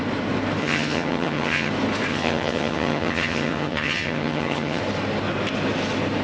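Steady low machine hum of bakery equipment, with a few short scraping swishes as hands scoop soft barley dough off the sides of a steel dough-mixer bowl.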